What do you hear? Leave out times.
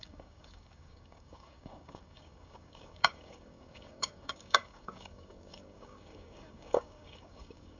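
A person eating close to a clip-on microphone: chewing and crunching duck larb with raw vegetables, with many short scattered clicks of spoon and fingers on the plate.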